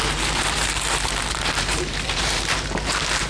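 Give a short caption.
Plastic courier mailer bag and the bubble-lined packing inside it crinkling and rustling as the bag is pulled open and handled, with irregular crackles throughout.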